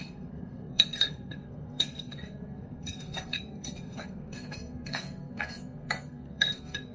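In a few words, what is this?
fork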